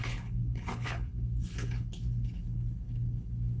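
Paper rustling and sliding in several short strokes as a hand smooths sheets of paper flat over a towel. A steady low hum runs underneath.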